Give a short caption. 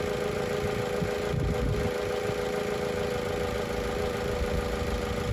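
Car engine idling steadily, with a few brief low thumps.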